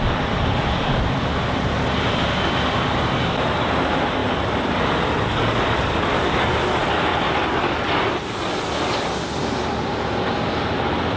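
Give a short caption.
Heavy Tatra off-road trucks' diesel engines running as they drive over a rough dirt track, a continuous deep engine rumble with tyre and chassis noise.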